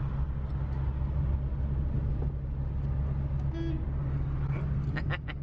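Vintage Volkswagen car's engine and road noise heard from inside the cabin while driving, a steady low drone. A short pitched beep sounds about four seconds in, and a quick run of ticks comes near the end.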